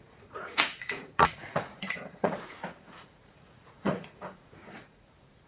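A run of sharp, irregular knocks and clatters, bunched in the first three seconds with one more about four seconds in, like hard objects being handled and set down.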